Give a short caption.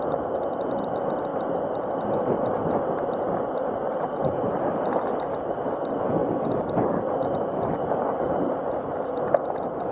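Razor MX500 electric mini dirt bike riding steadily: a faint, even motor whine over a constant rush of tyre and wind noise.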